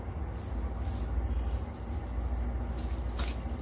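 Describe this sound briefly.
Fingers mixing rice with mutton curry on a metal plate: scattered small wet squishes and clicks, over a steady low hum.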